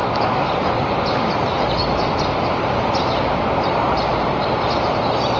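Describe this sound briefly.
Steady low outdoor background rumble of urban surroundings, with faint, scattered high chirps of small birds throughout.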